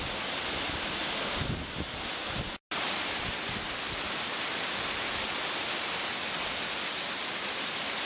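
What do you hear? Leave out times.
Mountain waterfall hung with ice, its water rushing in a steady, even roar.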